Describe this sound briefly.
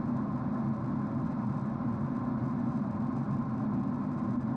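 Steady cabin noise of a jet airliner in cruise: a constant engine and airflow drone heard inside the cabin, with a thin steady tone above it.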